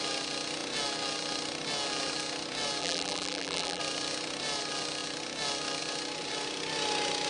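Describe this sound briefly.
Beaver log peeler running, its small engine driving the cutter head as it shaves bark and wood from a log.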